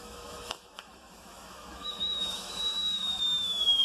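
Fireworks on a castillo firework tower: two sharp pops about a second in, then a long whistle that starts about two seconds in, slowly falls in pitch and grows louder.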